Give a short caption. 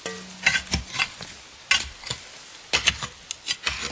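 A shovel and long-handled digging tools scraping and striking stony soil and rock, in an irregular run of sharp clinks and scrapes, as a rock buried in a dirt road is dug out.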